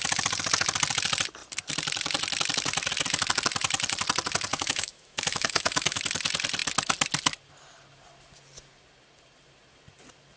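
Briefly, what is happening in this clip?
A felting needle stabbing rapidly into black wool on a burlap-covered felting pad, each stroke a crisp tick, as the loose wool is felted into a thin flat square.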